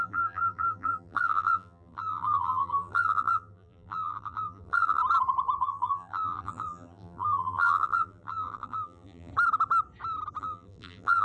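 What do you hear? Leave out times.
Zebra dove (perkutut) cooing.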